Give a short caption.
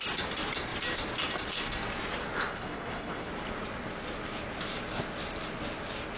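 Grime being scrubbed off a bicycle frame's head tube by hand.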